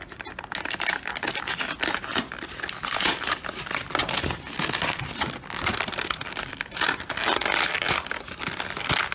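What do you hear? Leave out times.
Cardboard packaging of a Yu-Gi-Oh! Maximum Crisis Special Edition box being torn open by hand.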